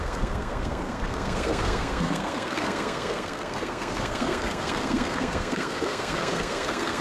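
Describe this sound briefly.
River rapids rushing steadily.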